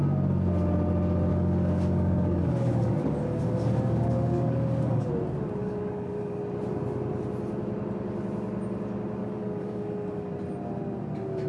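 City transit bus in motion, heard from inside: engine and drivetrain running with a steady low hum and a whine that drops in pitch about four and a half to five and a half seconds in.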